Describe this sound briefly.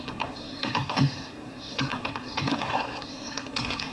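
Computer keyboard typing: irregular, unhurried keystrokes.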